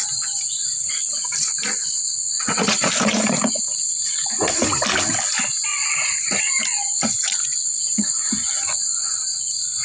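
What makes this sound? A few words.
splashing water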